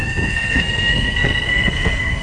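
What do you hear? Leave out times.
Belt-drive motors of an Onsra Black Carve electric skateboard whining at speed.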